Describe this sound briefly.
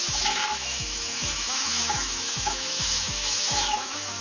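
Chicken tenderloin strips and garlic sizzling in a hot stainless steel frying pan, stirred with a wooden spatula that scrapes against the pan.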